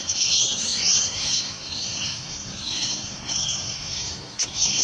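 Several small birds chirping and twittering, many short overlapping high calls, with a single sharp click about four and a half seconds in.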